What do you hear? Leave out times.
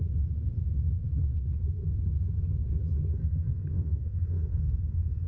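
Steady low rumble aboard a jetski at sea, loud on the microphone.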